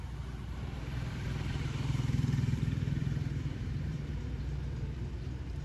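Street traffic noise heard from a moving vehicle, with a motorcycle engine swelling to its loudest one and a half to two and a half seconds in and then easing off. The noise drops away abruptly about five and a half seconds in.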